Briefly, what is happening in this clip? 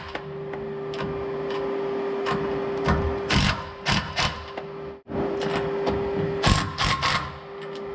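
Hand tools clicking and clinking on metal as the sway bar's mounting bolts are tightened, in short clusters of sharp clicks, over a steady hum.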